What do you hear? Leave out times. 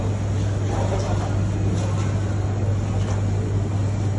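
Steady low electrical hum of shop equipment.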